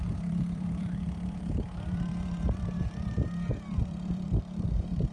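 A boat engine drones steadily, with irregular thumps and knocks over it.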